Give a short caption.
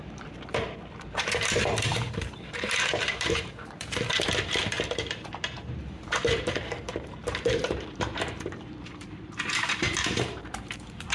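A beagle eating from a plastic slow-feeder bowl.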